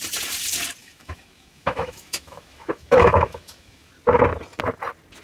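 Kitchen handling noise at a wet counter: a short hiss about half a second in, then scattered clicks and two loud knocks about a second apart.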